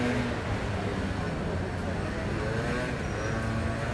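Steady street traffic noise, with indistinct voices talking in the background.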